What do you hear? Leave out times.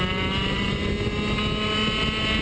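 Go-kart engines at racing speed, the pitch climbing on each straight and dropping off as the kart slows for the corners, several times over, with a steady rushing noise beneath.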